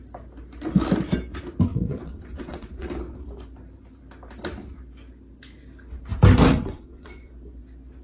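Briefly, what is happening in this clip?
Irregular clatter and knocks of kitchenware as diced raw potatoes are handled and dropped through a plastic canning funnel into glass jars.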